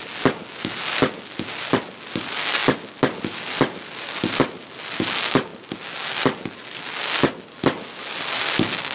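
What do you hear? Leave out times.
Royal Fireworks Ano's Heaven Four fireworks cake firing shot after shot: a rapid series of sharp bangs as the shells burst, each trailed by the crackling fizz of the stars.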